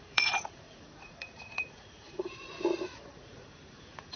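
A sharp clink near the start, then an animal bleating briefly about two and a half seconds in.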